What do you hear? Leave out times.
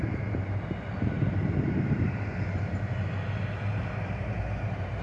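Freight train of autorack cars rolling past.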